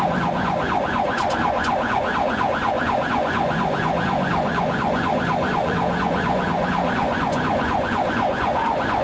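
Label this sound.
police siren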